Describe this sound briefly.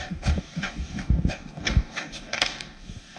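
Irregular small metal clicks and knocks as a crimped ring terminal on a power cable is handled and fitted at a car inverter's screw terminal.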